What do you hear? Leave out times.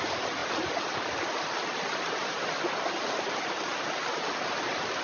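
Fast-flowing mountain river running high with snowmelt, rushing steadily over rocks and riffles.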